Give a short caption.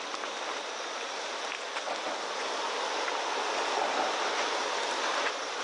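Mapo tofu simmering in a wok over a gas camp-stove burner: a steady sizzling hiss with small crackles, and a few light clicks of a utensil in the pan.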